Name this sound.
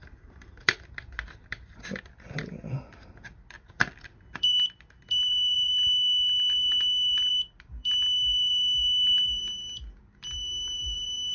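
multimeter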